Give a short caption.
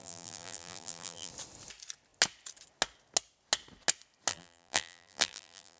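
Hatchet chopping into a log on a chopping block, splitting firewood.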